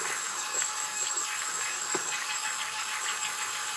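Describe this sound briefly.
Electric hand mixer running steadily at one speed, its beaters churning thick soured milk in a plastic basin to bring out the butter, with a thin motor whine and a few short knocks now and then.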